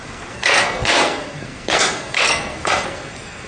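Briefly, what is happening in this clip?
A series of sharp, short impacts, about ten of them, some in quick pairs and threes, each fading with a short echo.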